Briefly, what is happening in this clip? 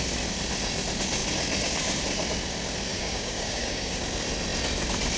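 Diesel-hauled freight trains rolling past: a dense rush of locomotive engine and steel wheels on rail.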